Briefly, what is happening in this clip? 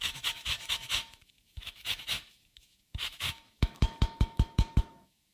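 Lemon rind grated on a fine rasp zester over a glass bowl.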